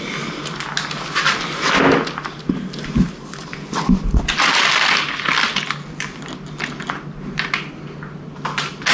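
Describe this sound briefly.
Resin-coated crushed glass being stirred and scooped with a wooden craft stick on a crumpled sheet: gritty rustling and crinkling in several short bursts.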